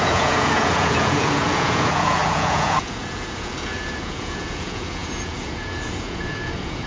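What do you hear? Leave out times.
Heavy diesel earthmoving machinery running steadily at work.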